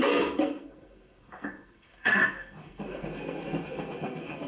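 Dishes and cutlery clattering in a small kitchen: a few knocks and clinks, the loudest about two seconds in, followed by a steady rushing noise.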